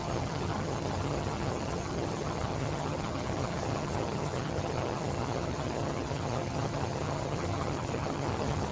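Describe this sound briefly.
Creek water rushing steadily over a low rock ledge in a small cascade, close to the microphone.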